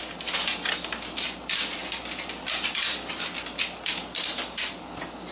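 Persian cat licking and chewing peanut butter off a butter knife: a run of sharp, irregular smacking clicks, about four a second.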